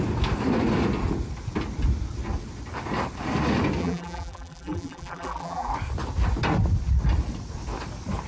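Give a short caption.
Footsteps crunching on gravel as several people carry a pickup truck bed.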